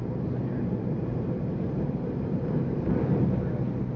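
Cabin noise inside a McDonnell Douglas MD-83 in flight: a steady rush of airflow and engine noise from its rear-mounted Pratt & Whitney JT8D turbofans, with a constant low hum.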